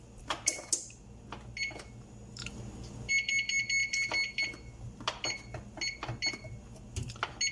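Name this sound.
oven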